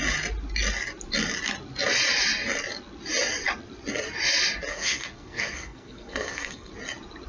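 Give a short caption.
A person crunching and chewing a mouthful of two stacked Pringles potato chips.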